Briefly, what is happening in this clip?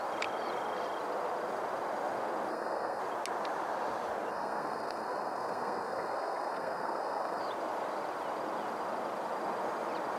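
Steady hum of distant road traffic, with a few sharp clicks.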